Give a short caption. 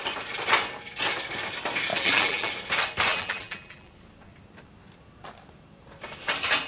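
Steel scaffolding frames and cross-braces clanking and rattling as a scaffold tower is moved and put together. There are several bursts.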